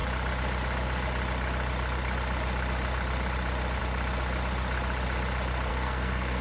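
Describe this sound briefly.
Diesel engine of a 2003 Bobcat 753 skid steer loader idling steadily.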